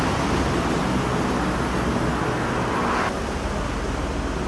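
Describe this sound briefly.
Steady low rumble and hiss of outdoor background noise, with no clear single source.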